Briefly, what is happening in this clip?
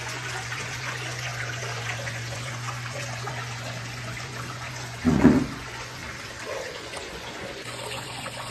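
Water trickling and splashing down the cement-coated rockwork of a homemade waterfall fountain.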